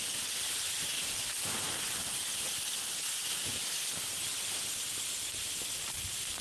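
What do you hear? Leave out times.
Pieces of beef sizzling on hot stones over a fire pit.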